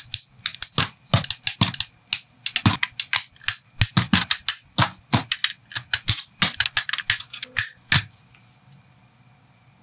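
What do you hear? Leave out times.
LEGO-style plastic building bricks clicking and snapping together in quick rhythmic runs of sharp clicks, edited into a beat.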